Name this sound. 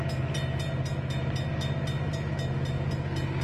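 crossing bell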